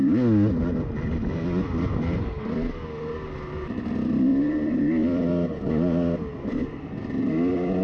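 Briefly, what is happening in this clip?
Husqvarna TC 300 dirt bike engine.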